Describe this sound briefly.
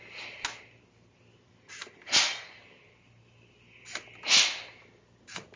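Steam iron's ceramic soleplate gliding back and forth over a cotton shirt: a series of short swishes, each led by a light click.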